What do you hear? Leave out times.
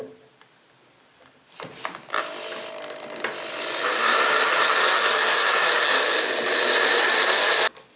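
Electric drill boring into a brass plug in a brass padlock body.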